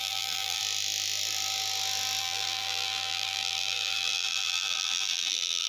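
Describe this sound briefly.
Homemade 3000-watt fish shocker running: a loud electrical buzz and hiss over a steady low hum.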